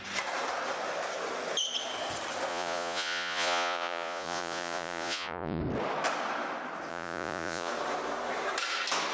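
Skateboard wheels rolling on a smooth concrete floor, broken by the sharp clacks of the board's pops and landings, with a heavy thud a little past halfway.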